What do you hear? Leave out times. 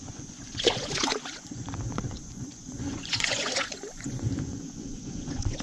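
Creek water sloshing and splashing.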